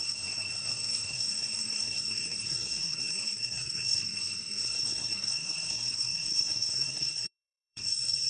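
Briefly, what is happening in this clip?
Cicada chorus.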